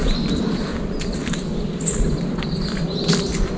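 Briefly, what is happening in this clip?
Footsteps of someone walking on a park path, a run of soft clicks, with a few faint high bird chirps.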